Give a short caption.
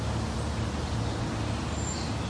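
Rolls-Royce Silver Cloud II V8 engine idling steadily with a low, even hum.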